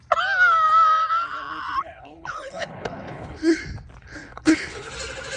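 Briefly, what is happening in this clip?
A 1986 Oldsmobile 442 Cutlass V8 being started after sitting for three weeks.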